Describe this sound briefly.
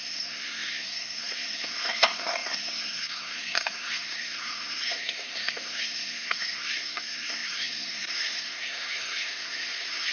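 Insects trilling steadily at two high pitches.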